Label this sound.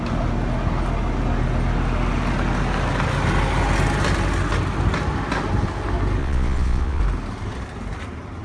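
vehicle engine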